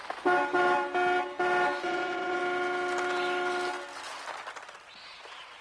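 Car horn honking: four short blasts, then one long blast of about two seconds that stops about four seconds in.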